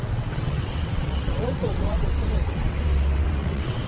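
Steady roar of busy road traffic close by, with a deeper rumble swelling through the middle as a heavy vehicle passes.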